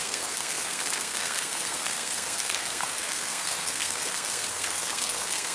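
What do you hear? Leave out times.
Heavy rain falling steadily, a dense even hiss full of individual drops pattering on surfaces.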